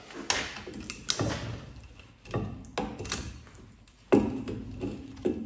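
Hand tools working at a seized handbrake cable on a drum brake: about six sharp metal knocks and clicks, irregularly spaced, the loudest about four seconds in.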